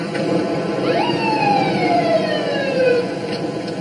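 Police car siren giving a single whoop: a quick rise in pitch about a second in, then a slow fall over the next two seconds.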